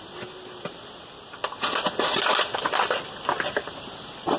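Food packaging crinkling and crackling off to the side in a short cluster about one and a half seconds in, then a few scattered clicks.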